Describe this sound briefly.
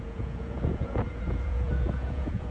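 Vehicle moving along a road: a steady low rumble with frequent rattles and knocks, and wind buffeting the microphone.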